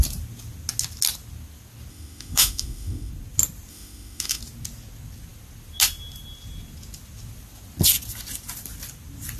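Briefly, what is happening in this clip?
Lego pieces being handled and snapped together.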